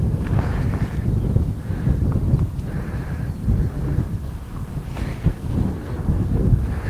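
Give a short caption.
Wind buffeting the microphone as a steady low rumble.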